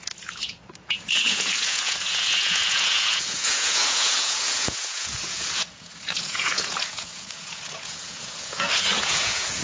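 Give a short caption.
Hot oil and sauce sizzling in a wok as braised fish is cooked, cut in several short shots.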